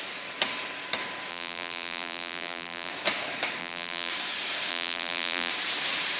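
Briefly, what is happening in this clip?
PET bottle filling and capping line running.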